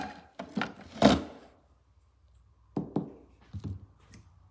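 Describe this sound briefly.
Pry bar and flat blade working the old nailed wooden panels of a clock case base.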